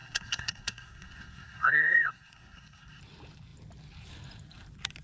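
A quick run of sharp clicks, about six a second, that stops about half a second in. Then, about one and a half seconds in, one short whistle that rises to a held note and drops away. It is the loudest sound here.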